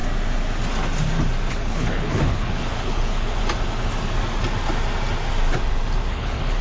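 2020 Mahindra Thar's diesel engine running at a steady low crawl off-road, with two short sharp clicks, one near the middle and one about two seconds later.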